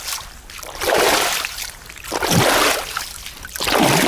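Stomping splashes in a puddle, one about every second and a half, three in all, each starting with a low thud.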